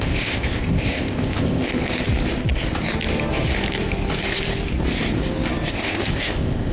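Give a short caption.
Monopoly Deal paper playing cards being slid off a hand-held stack one at a time.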